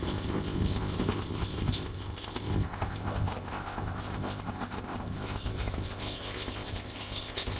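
Stroller wheels rolling over asphalt, a steady rumbling noise with many small crackles of grit under the wheels.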